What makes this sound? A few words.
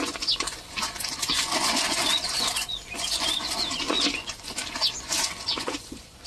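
seed bait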